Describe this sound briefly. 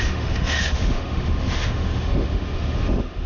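Heavy paving machinery's diesel engines running steadily at a low hum, with repeated uneven scrapes and swishes of steel shovels and push brooms dragging loose asphalt across the pavement.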